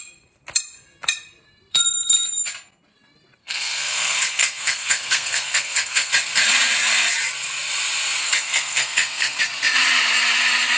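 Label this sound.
angle grinder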